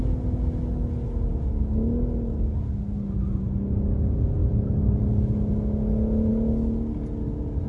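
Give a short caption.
A 2023 BMW M3 Competition's twin-turbo inline-six at speed on a race track. Its pitch climbs and drops several times as the car accelerates and lifts.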